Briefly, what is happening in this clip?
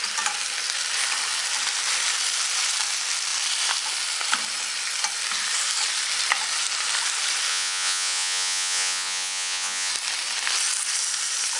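Pak choi, long beans, beef and prawns stir-frying in a steel pan: a steady sizzle, with a few sharp clicks as a wooden spoon stirs against the pan. The vegetables are being fried only briefly so they stay crisp.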